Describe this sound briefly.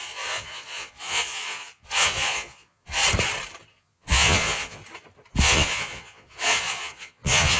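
Garden trampoline being jumped on.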